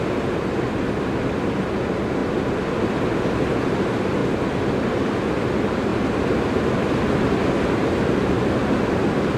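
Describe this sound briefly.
Strong rain falling steadily on a metal roof: a dense, even rush of noise with no breaks or changes.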